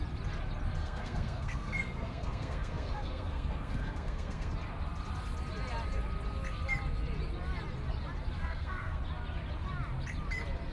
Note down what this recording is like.
Sitting in the park, Birdsong.Sunny afternoon, Please turn up the volume a little, Binaural recordings, Sony PCM D100 + Soundman OKM II